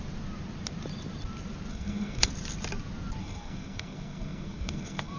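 Wire strippers cutting and pulling the insulation off low-voltage garden-light cable: a string of separate sharp clicks and snips over rustling handling noise.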